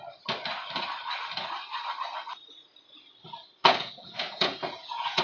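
Wooden spatula scraping and stirring a thick paneer and milk-powder burfi mixture around a non-stick frying pan. There is a short lull midway, and in the last two seconds there are a few sharp knocks of the spatula against the pan.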